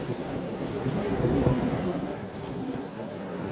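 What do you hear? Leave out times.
Ocean waves breaking and washing in.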